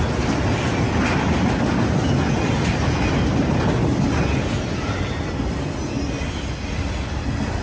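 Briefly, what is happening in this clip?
Freight cars of a passing train rolling by close up: a steady rumble of steel wheels on the rails, with clicking over rail joints.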